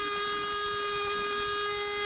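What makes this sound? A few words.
power tool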